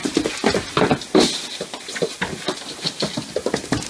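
Whippet puppy's paws and claws pattering and skittering on a wooden floor in quick play, with a louder knock about one and a half seconds in.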